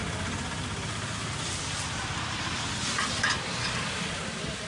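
Steady hiss of falling rain, with a few sharp clinks of steel spoons against glass tumblers about three seconds in.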